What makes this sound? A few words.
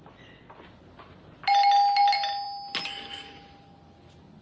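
doorbell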